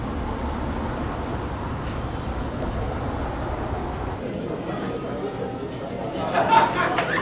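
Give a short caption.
Busy multi-lane highway traffic.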